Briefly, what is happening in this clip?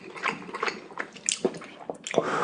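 A man slurping mouthfuls of instant ramen noodles from chopsticks, about seven loud slurps spread through, with chewing between them.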